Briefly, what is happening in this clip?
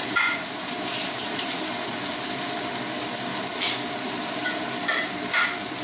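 Char siu and chives sizzling steadily in oil in a frying pan. A few short clicks and taps come through as two eggs are cracked into a stainless-steel bowl.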